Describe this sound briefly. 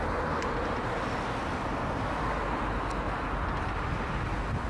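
Steady outdoor background noise.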